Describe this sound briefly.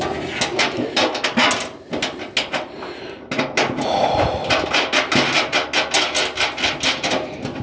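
Clattering and knocking of steel sheet-metal parts and hand tools as a rear fender is fitted and bolted to a pickup's steel stepside bed.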